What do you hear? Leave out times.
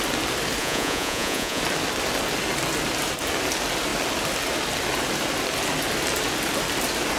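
Steady rain falling: a dense, even hiss with scattered ticks of drops striking surfaces.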